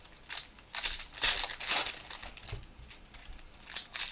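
Foil wrapper of a Panini Optic basketball card pack crinkling in the hands as it is handled and opened, in a run of short, irregular rustling bursts.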